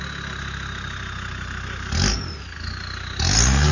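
Land Rover Discovery Td5's 2.5-litre five-cylinder turbodiesel running at low revs, blipped briefly about two seconds in, then revved hard with rising pitch near the end as the truck pulls forward. A thin high whine runs over the engine.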